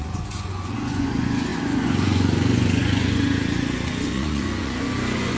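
A small vehicle's engine running close by, growing louder to a peak about three seconds in and then easing off as it passes.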